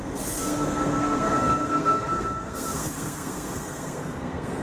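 R62A subway train braking to a stop, wheels and motors rumbling with a thin, steady squeal from about half a second in until about three seconds, and two short hisses.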